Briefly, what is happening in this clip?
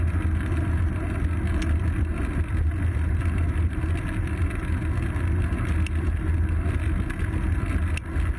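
Steady loud rumble of wind buffeting and road vibration picked up by a seat-post-mounted GoPro Hero 2 on a moving bicycle, with scattered brief knocks from bumps in the pavement.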